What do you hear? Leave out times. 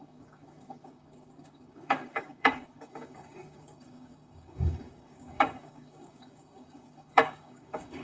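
Irregular sharp clicks and knocks in a red-eared slider tank during feeding, about nine of them.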